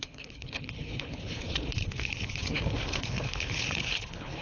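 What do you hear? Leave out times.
Wind rumbling on a bicycle-mounted camera's microphone as the bike rides along, with frequent small clicks and rattles.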